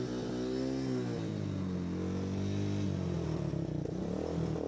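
A 125cc ATV engine running and being revved, its pitch rising and falling with the throttle. It settles lower and steadier for a couple of seconds midway, then gives a few quick blips near the end.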